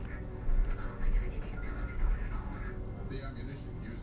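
A cricket chirping steadily, about three high chirps a second. A couple of low bumps come about a second in.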